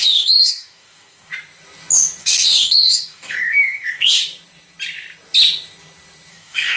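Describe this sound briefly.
Oriental magpie-robin (kacer) singing loudly: a long run of short phrases of clear whistles mixed with harsher notes, following one another quickly with brief pauses between them.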